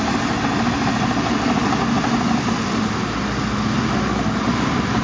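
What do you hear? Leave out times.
Heavy diesel engines of several dump trucks and a bulldozer running together, a steady mixed drone of earthmoving machinery.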